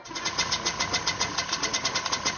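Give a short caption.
The two small single-cylinder two-stroke engines of a Colomban Cricri twin-engine microlight running together with propellers turning, a loud buzzing engine note with a rapid, even beat.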